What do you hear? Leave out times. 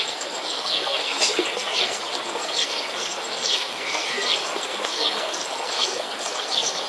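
A stream running over rocks in a steady rush, with small birds chirping busily throughout and an occasional higher call.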